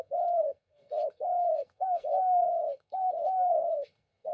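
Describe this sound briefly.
Two spotted doves cooing back and forth in a cooing duel, a steady run of short cooing notes.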